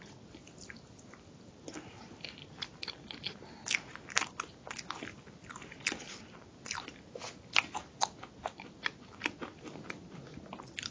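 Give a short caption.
Close-miked chewing of soft chocolate hazelnut cake.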